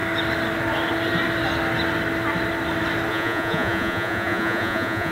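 A steady mechanical hum with a constant tone over a low rumble.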